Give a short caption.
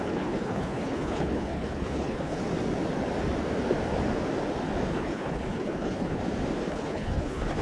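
Ocean surf washing onto the beach with wind buffeting the microphone.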